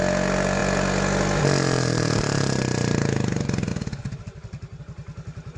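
Yamaha Fino 125 scooter's single-cylinder engine running through an aftermarket MP7 harian exhaust, held at high revs with a brief dip under two seconds in. About four seconds in it drops to a steady idle with an even pulse.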